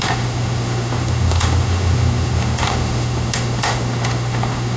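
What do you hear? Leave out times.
Metal lock pick clicking and scraping against the pin stacks and warding inside an EVVA ALS euro cylinder during single-pin picking.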